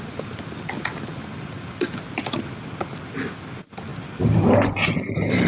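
Computer keyboard typing: a scattered run of key clicks in the first half. A softer, low, noisy sound follows near the end.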